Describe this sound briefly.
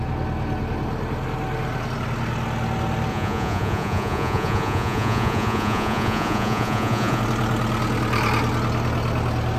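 Sonalika Tiger tractor's diesel engine running steadily as the tractor is driven slowly, a low engine note with small shifts in pitch.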